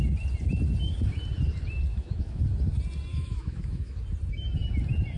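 Uneven low rumble of wind on the microphone, with faint bird chirps and a short sheep bleat about two and a half seconds in.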